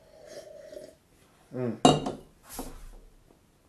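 A stemmed tulip glass of beer set down on a wooden bar top about two seconds in, giving one sharp clink, the loudest sound here, followed by a softer rub as it settles. Before it, a faint sip of beer and a murmured "mm".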